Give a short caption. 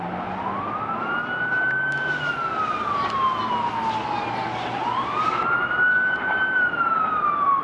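Metro-North commuter train running through the station at speed without stopping.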